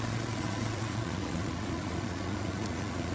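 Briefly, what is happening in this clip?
A machine's engine idling steadily, a constant low running sound with no change in speed.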